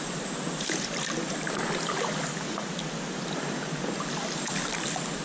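Kayak paddle strokes in calm water: faint dripping and small splashes from the blades, with a few soft clicks scattered through.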